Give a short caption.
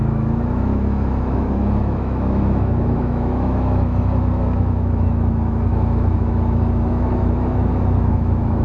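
Can-Am Outlander 1000 XT-P ATV's V-twin engine running steadily as the quad is ridden along a dirt trail, its pitch shifting a little with the throttle.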